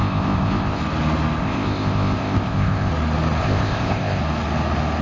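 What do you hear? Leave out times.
Vintage farm tractor engine running steadily under load as it drags a weight-transfer pulling sled.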